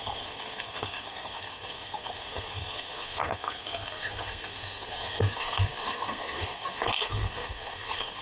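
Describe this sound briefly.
Steady rushing of a waterfall, a hiss with no distinct tones.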